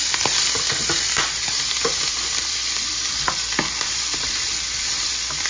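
Broccolini sizzling as it sautés in butter and olive oil in a skillet, stirred with a wooden spatula, with scattered sharp clicks over a steady hiss.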